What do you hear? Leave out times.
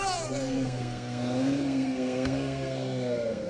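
Toy boat's small motor running with a steady hum.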